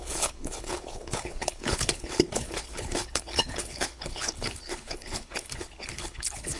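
Open-mouthed chewing of a crunchy mouthful of salad: lettuce and shredded cabbage crackling in a dense, irregular run of small crunches. A metal fork scrapes and clicks against the ceramic salad bowl as more is picked up.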